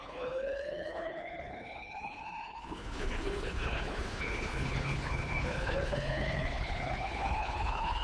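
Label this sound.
fire alarm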